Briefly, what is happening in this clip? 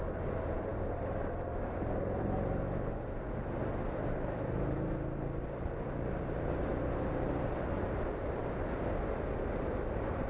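Buell XB12X motorcycle's air-cooled 1203 cc V-twin running under way, with heavy wind rush on the microphone.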